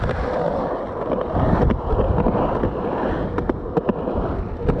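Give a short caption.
Skateboard wheels rolling through a concrete skate bowl: a continuous rolling roar with a steady tone running through it, swelling and fading as the rider carves up and down the walls, with occasional sharp clacks from the board.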